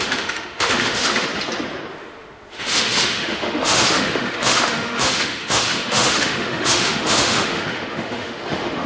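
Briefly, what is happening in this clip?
Automatic gunfire in a firefight. A few separate bursts come first.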